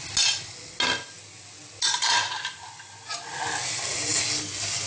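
Several sharp clicks of a steel spoon knocking against the plate and the wok as ginger paste goes in. Then, from about three seconds in, capsicum and garlic sizzle steadily in oil in a nonstick wok as a spatula stirs them.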